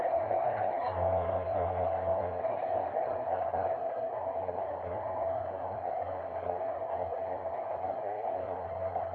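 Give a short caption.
Steady drone and low hum of a man-rated human centrifuge spinning at 4 G, heard from inside its gondola, with a few faint clicks.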